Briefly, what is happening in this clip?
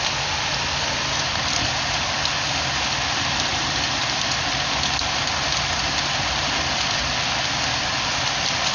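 Steady rain falling.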